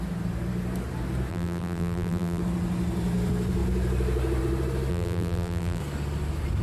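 Lamborghini Huracán STO's naturally aspirated V10 running at low revs as the car rolls slowly past, its note rising a little in pitch around the middle. The sound drops off shortly before the end as the car moves away.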